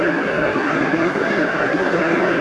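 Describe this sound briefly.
Steady engine drone with a hiss over it, holding the same pitch throughout, on a hovercraft's car deck.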